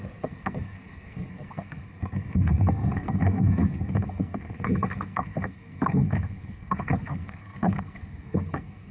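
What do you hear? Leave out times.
Choppy water slapping and sloshing against the hull of a plastic Hobie fishing kayak, in irregular knocks and splashes with a few stretches of heavier low rumble.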